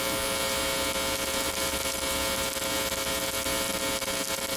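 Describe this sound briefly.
VLF natural-radio receiver audio: a scattering of sharp clicks, the sferics of distant lightning about 500 miles away, over a steady background mains hum.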